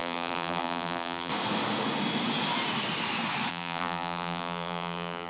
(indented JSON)
{
  "title": "Denson Dr, Austin, TX, USA - Automobiles, Fence Construction",
  "date": "2020-02-15 13:30:00",
  "description": "Recorded on my Zoom H4N.\nForeground is car traffic on a lazy Saturday, along with a fence being constructed nearby. Some emergency vehicles in the distance.",
  "latitude": "30.33",
  "longitude": "-97.72",
  "altitude": "210",
  "timezone": "America/Chicago"
}